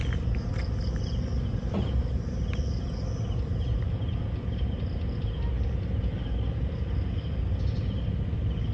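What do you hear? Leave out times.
Insects chirping in a steady, regular pulsing rhythm over a low outdoor rumble.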